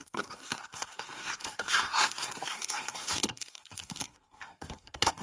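A cardboard trading-card blaster box being opened by hand: paperboard flap pulled open with tearing and crinkling, and rustling handling for about three and a half seconds, then a few scattered clicks and knocks of handling near the end.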